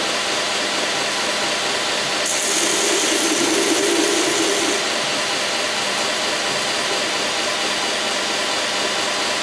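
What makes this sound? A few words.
grinder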